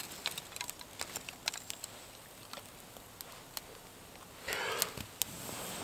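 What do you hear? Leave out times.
Small twig fire crackling, with scattered sharp pops and snaps.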